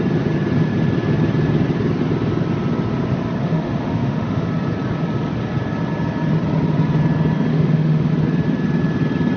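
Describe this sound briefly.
Helicopter in flight heard from inside the cabin: a loud, steady rumble of rotor and engine, with thin steady whining tones above it.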